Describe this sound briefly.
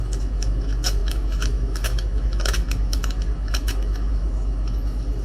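Thin plastic penny sleeve crinkling as a trading card is worked into it by hands in nitrile gloves.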